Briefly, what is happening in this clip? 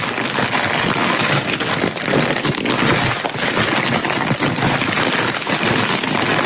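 Zip-top plastic bag crinkling steadily as it is shaken to coat quartered cinnamon-roll dough pieces in cinnamon sugar.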